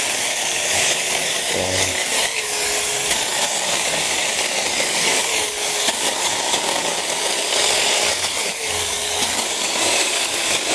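Brushless cordless mini chainsaw with a 4-inch bar running at full speed and cutting steadily through a 7 cm branch. The chain rasps through the wood, with a faint motor hum that comes and goes.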